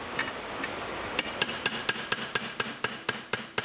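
Hammer tapping steel in a fast, even run, about four light strikes a second with a metallic ring, starting about one and a half seconds in after a few softer taps: setting the rivets of an MP5 receiver's shell deflector.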